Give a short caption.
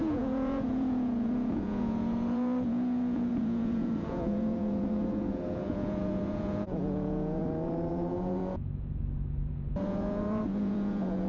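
Kawasaki Z900 inline-four motorcycle engine with a new aftermarket exhaust, under way.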